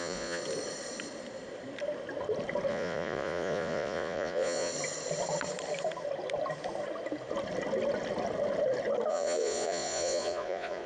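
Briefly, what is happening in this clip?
Scuba diver breathing through a regulator underwater.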